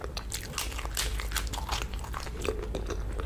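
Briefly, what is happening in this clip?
Close-miked eating sounds: fingers mashing rice into curry on a steel plate, and chewing with the mouth close to the microphone, heard as many short clicks and smacks.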